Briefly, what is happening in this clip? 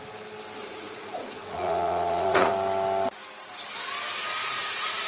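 Machinery.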